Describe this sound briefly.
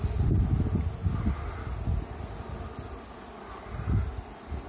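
Honey bees buzzing around busy hive entrances.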